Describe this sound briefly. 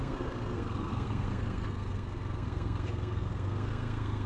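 Motoland XR 250 enduro motorcycle's single-cylinder engine running under way, with wind rush over the bike.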